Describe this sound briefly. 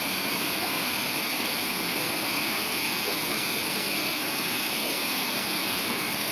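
Several ground fountain fireworks burning at once: a steady, even hiss that does not let up.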